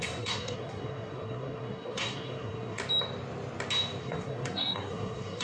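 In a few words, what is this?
induction cooktop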